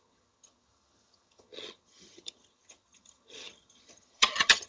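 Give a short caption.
A person chewing crunchy food close to the microphone.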